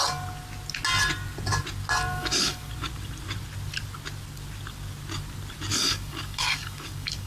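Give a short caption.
Close-up mouth sounds of a person chewing instant noodles and greens, with a metal spoon clinking and scraping against an aluminium wok, some strikes leaving a short metallic ring.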